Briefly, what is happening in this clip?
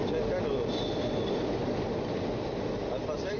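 Steady engine and airflow noise on the flight deck of a Boeing 737 rolling on the runway.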